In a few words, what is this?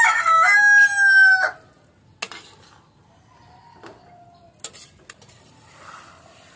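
rooster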